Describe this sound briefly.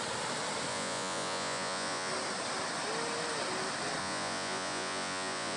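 Steady rushing noise of a tall waterfall's falling water, even and unbroken.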